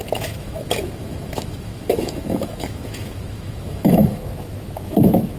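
Boots pulling out of thick tidal mud with small wet squelches and rustles, then two short, louder sucking squelches about a second apart near the end.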